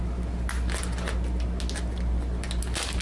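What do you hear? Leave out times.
Wrapper of a new inkjet ink cartridge being torn open and crinkled by hand.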